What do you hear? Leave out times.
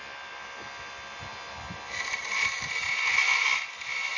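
DeWalt bench grinder running with a steady motor hum while a metal watch case part is pressed against the spinning wheel, giving repeated long bursts of grinding and polishing hiss.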